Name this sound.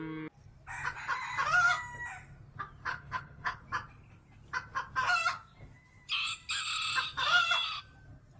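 rooster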